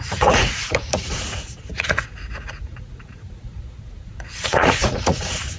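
Page of a thick-paged coloring book being handled and turned: a few soft paper rustles, then a short, louder paper swish about four and a half seconds in as the page turns over.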